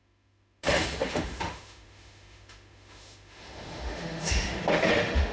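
A person moving about and settling into a swivel office chair on a wooden floor: a sudden clatter about a second in, then quieter shuffling, building to knocks and a few low thumps near the end.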